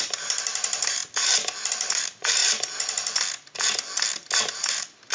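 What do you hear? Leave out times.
Rotary dial of a Western Electric 202 telephone being turned and let go, digit after digit. Each return of the dial gives a rapid run of evenly spaced clicks, and short pauses fall between the digits.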